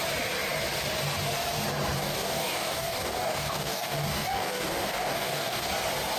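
Miele C1 Classic canister vacuum cleaner running steadily, a constant rush of air as its floor head is pushed back and forth over the hard floor.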